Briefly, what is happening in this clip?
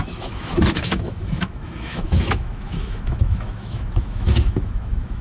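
Box cutter slitting packing tape on a large cardboard box and the cardboard flaps being pulled open.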